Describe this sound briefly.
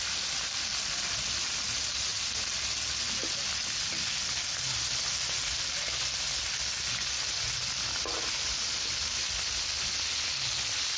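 Spice-coated catfish pieces sizzling steadily as they shallow-fry in hot oil in a wide pan, with a few light clicks and scrapes of a spatula turning the pieces.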